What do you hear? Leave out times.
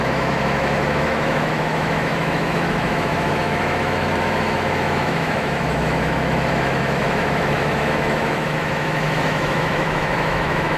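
Scania DSC 11.71 six-cylinder diesel of a city bus heard from inside the cabin.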